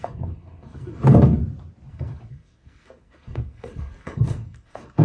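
Items being moved and set down on a wooden chest of drawers: one loud thump about a second in, then several lighter knocks.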